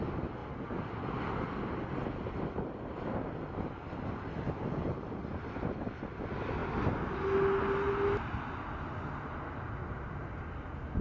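Jet engines of an Airbus A330 airliner running through its landing: a continuous rushing noise as it flares and touches down, loudest shortly after touchdown. A brief steady tone sounds about two-thirds of the way through.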